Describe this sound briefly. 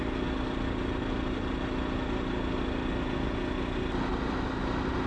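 RV's onboard generator running steadily, a constant engine drone with a steady hum.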